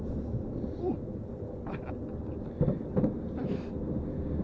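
Small steel family roller coaster car rolling along its track: a steady low rumble from the wheels and wind buffeting the microphone, with a steady hum and a few sharp clacks from the car and track.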